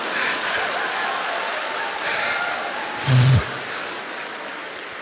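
Studio audience applauding and laughing, the clapping slowly dying away, with a short loud burst about three seconds in.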